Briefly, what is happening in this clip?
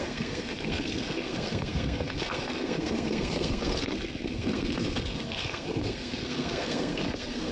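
Mountain bike riding down a rocky dirt trail: tyres crunching over dirt and stones.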